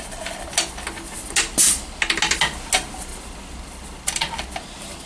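Sharp metal clicks and taps as a compression tester's hose adapter is pulled from one spark plug well of an aluminium cylinder head and fitted into the next. The clicks are scattered and irregular, the loudest a little past one and a half seconds in, with a quick cluster just after it and a few more near the end.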